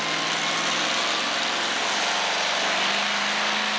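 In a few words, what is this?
truck engine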